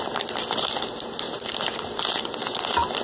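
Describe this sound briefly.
Clear plastic bag crinkling and crackling in irregular bursts as it is handled and pulled at to get it open, with aluminium knobs inside.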